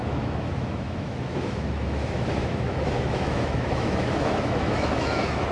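A train on the JR Dosan Line rumbling past across the gorge, growing louder over the last few seconds with a brief high squeal near the end, over the steady low drone of the sightseeing boat.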